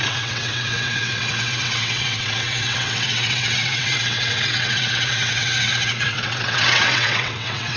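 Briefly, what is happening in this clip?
Motorized toy train running.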